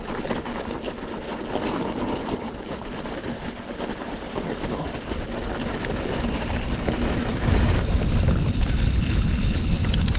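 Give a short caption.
Hardtail mountain bike rolling down a loose gravel trail, its tyres and frame making a continuous rough rolling and rattling noise.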